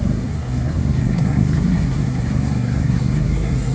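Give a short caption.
Small amphibious ATV engine running steadily as the machine drives through the water.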